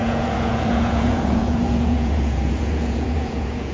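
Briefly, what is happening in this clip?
Street traffic.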